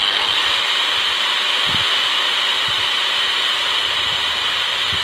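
DeWalt DWE4377 variable-speed angle grinder running free with no disc fitted, at speed setting 4 of its dial. The motor starts abruptly about a third of half a second in, runs with a steady high whine, and winds down quickly near the end.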